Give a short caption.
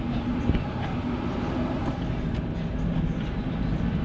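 Kia Bongo 3 truck on the move: steady engine and road rumble with occasional light knocks and rattles.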